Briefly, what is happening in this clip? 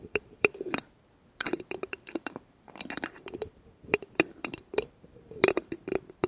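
Fingers tapping, scratching and working the cap of a glass bottle close to the microphones: a rapid, irregular run of sharp clicks and taps. Some of them leave a brief ringing note from the glass.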